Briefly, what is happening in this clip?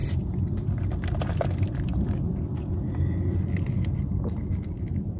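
Steady low rumble in a car cabin, with a few faint clicks and rustles as a plastic drink cup is handled and sipped from.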